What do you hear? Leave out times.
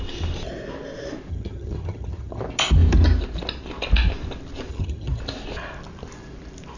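Close-miked biting and chewing of a cheese pizza slice.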